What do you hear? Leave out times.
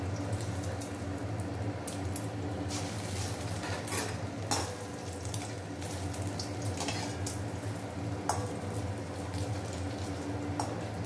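Egg-battered bread pieces deep-frying in hot oil in a stainless steel kadai, with a steady sizzle and the perforated steel skimmer clinking and scraping against the pan.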